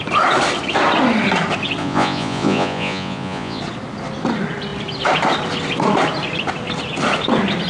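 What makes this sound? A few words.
tennis ball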